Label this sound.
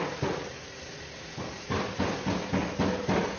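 spray gun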